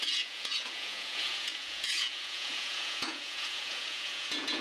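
Eggplant stir-frying in a wok, sizzling steadily while a spatula stirs and scrapes it around the pan, with a sharp knock of the spatula about three seconds in and a few more near the end.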